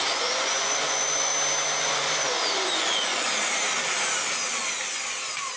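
A Dyson DC07 upright vacuum cleaner's motor is switched on. It runs up at once to a steady high whine for about two and a half seconds, is then switched off, and winds down with a falling whine. The motor runs normally: the fault was only the blown mains cable.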